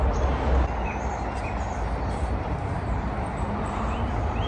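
Outdoor background: a low steady rumble with a few short, high bird chirps scattered through it.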